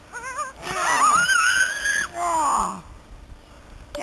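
A young person's play-acted scream: a short wavering cry, then a loud high-pitched scream held for over a second and rising slightly, then a wail that falls in pitch.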